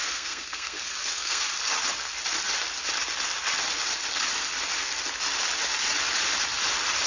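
Paper wrapping crinkling and rustling as it is pulled off a bottle by hand, a steady crackle with a few louder crunches, the loudest about one and a half seconds in.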